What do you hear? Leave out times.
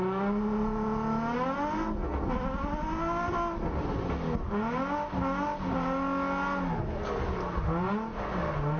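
Nissan 350Z drift car's engine revving hard and falling back again and again as it is held in a drift on a wet track, heard from a camera mounted on the car's door.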